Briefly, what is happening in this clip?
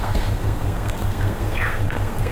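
Close-miked chewing of a mouthful of rice and curry eaten by hand, with many short wet mouth clicks scattered throughout. A steady low hum runs underneath.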